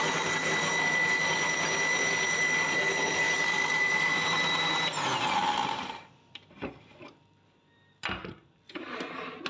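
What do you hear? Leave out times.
Deuron electric blender running steadily with a constant high whine as it grinds green chutney of mint, coriander and lemon juice in its jar.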